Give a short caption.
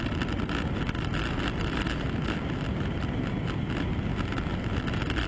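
Wind rushing over the camera's microphone on a fast downhill road descent: a loud, steady, unbroken roar.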